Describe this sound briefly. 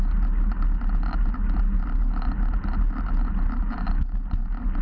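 Steady wind rush and road rumble on a camera mounted to a road bike riding at speed, with many small rattles and knocks from the road's vibration.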